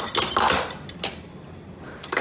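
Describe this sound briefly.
Irregular clinks and knocks of a plastic bowl and the stainless-steel parts of a stovetop moka pot being handled by a capuchin monkey and bumped on a stone countertop.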